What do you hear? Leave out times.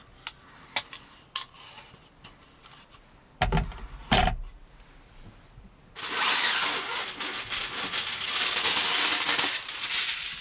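Food packaging being handled at a table: plastic wrappers and a cooking sheet crinkling and rustling.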